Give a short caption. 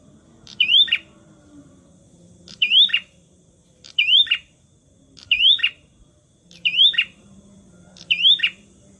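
A prenjak songbird's call, played as a bird-lure recording.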